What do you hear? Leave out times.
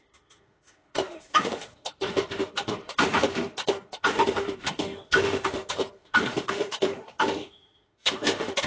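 Steel ladle clattering and scraping rapidly against a large steel wok during stir-frying, with a steady ringing note underneath. The clatter comes in several runs broken by short pauses.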